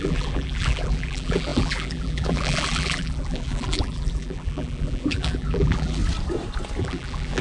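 Wind buffeting the microphone and water against a boat's hull, a steady low rumble, with scattered light clicks and knocks from the fishing gear and a brief hiss about two and a half seconds in.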